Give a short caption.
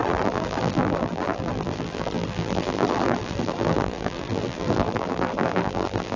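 High, muddy river water pouring over a low dam and churning below it, a steady loud rush, with strong wind buffeting the microphone in gusts.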